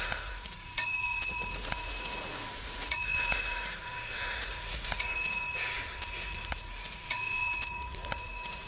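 A small bell struck four times, about every two seconds, each strike ringing briefly and dying away, over a steady low hum.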